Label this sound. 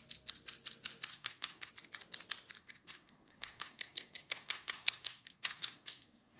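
clicking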